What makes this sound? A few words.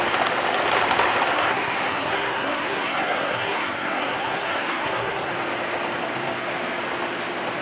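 model train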